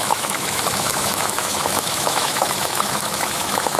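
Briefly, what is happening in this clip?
Whole catfish deep-frying in a wok of hot cooking oil: steady sizzling with many small crackling pops scattered through it.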